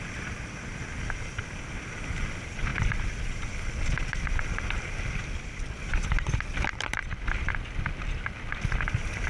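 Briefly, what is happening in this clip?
Scott mountain bike rattling over a loose, rocky trail: tyres crunching on stones and the bike clattering with each bump, over a low wind rumble on the microphone.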